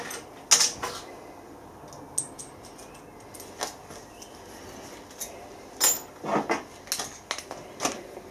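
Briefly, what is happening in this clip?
Scattered metallic clicks and clinks of hand tools, a tap and tap wrench, being handled and knocked against a cast-iron flywheel while a thread is tapped by hand.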